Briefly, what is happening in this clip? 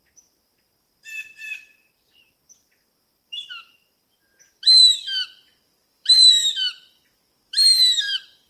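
Hawk calling.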